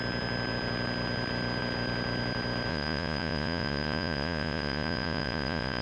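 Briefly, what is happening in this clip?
Light aircraft's piston engine and propeller droning steadily in flight, with a thin steady high whine over it.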